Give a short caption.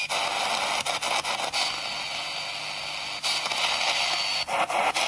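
SI4735 longwave radio receiver playing through a small speaker while being tuned step by step up the band: hiss and crackling static between stations, broken by short dropouts as it steps in frequency.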